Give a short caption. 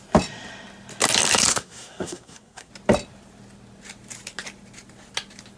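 A deck of playing cards being shuffled.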